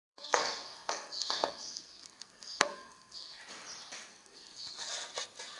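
Handling noise from a mobile phone being held and moved about: a series of short knocks and rustles, with one sharp click about three seconds in.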